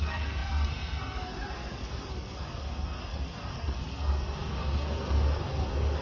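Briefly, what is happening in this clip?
Birds calling over and over in the early-morning garden, short repeated calls, over a low rumble on the microphone.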